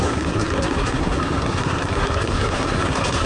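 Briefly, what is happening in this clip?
Rieju MR300's 300 cc two-stroke enduro engine under riding load.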